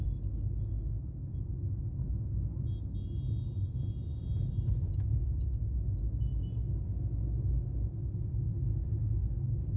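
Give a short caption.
Car cabin noise while driving through town traffic: a steady low rumble from the car's engine and tyres, with a few brief high-pitched beeps now and then.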